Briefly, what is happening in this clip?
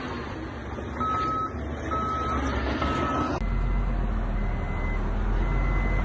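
Heavy diesel construction machinery working, its engine running hard with a fast clattering rhythm.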